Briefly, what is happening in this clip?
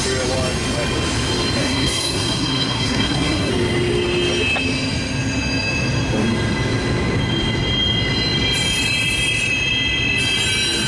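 CSX intermodal freight train of double-stack container cars rolling past with a steady rumble, its wheels squealing in high, drawn-out tones that come and go as the cars take the curve off the wye.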